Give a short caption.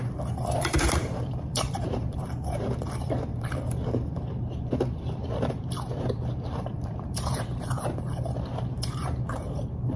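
Biting and chewing chunks of refrozen powdery snow ice, picked up on a microphone held at the mouth: a run of crisp crunches and crackles.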